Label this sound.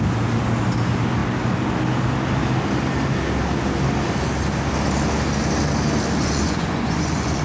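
road traffic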